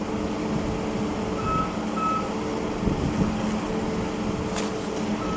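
A heavy machine's reversing warning beeper over a diesel engine running steadily. Two short high beeps sound about two seconds in, and more start near the end.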